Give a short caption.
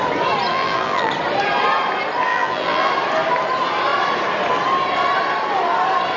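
A basketball bouncing on a hardwood court during play, over the steady, loud din of many voices from the crowd and bench in a large arena hall.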